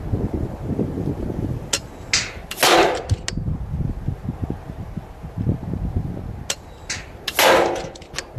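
FX Crown MkII Compact .177 PCP air rifle firing two shots about five seconds apart, each a sharp crack with a short fading tail. A faint click and a brief hiss come just before each shot.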